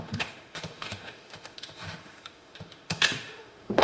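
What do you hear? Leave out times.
A knife cutting and scraping boiled meat off a longhorn bull skull, the blade clicking irregularly against bone.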